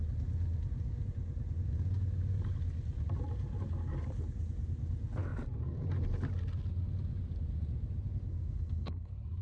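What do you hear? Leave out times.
Kawasaki KVF 750 Brute Force ATV's V-twin engine running steadily under way on a rough trail.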